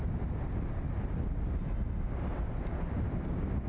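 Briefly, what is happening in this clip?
Wind buffeting the microphone: a steady low rumble with no clear engine tone.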